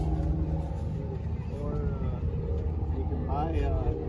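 Steady low hum of an idling car engine, with brief faint voices twice.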